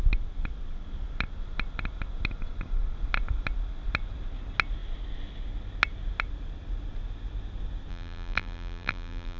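Wind buffeting a GoPro's microphone as a low rumble, with irregular sharp clicks from the hand-held camera being handled at arm's length.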